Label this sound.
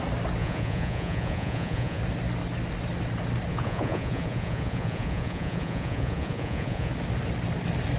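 ambient noise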